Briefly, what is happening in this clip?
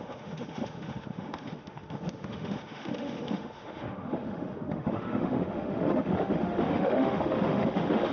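Wind rushing over the microphone of a camera on a fast downhill ride, mixed with tyres rolling on the road surface.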